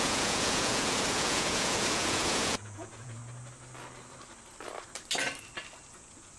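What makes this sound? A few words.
waterfall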